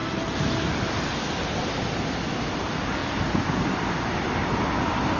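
Wind rushing and buffeting on the microphone, over the low running noise of an approaching Lastochka electric train. The last note of a train horn dies away in the first second.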